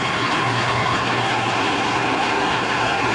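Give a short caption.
Electric food processor running at a steady pitch, its blade chopping raw beef with ice cubes and starch into meatball paste.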